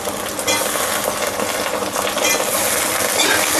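Halved green turkey berries and shallots sizzling in hot sesame oil in an aluminium kadai, stirred with a steel ladle. The sizzle grows louder about half a second in as the berries hit the oil.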